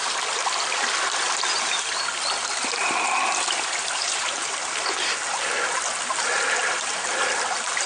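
Fast shallow river water running and rippling over a riffle, a steady rushing hiss.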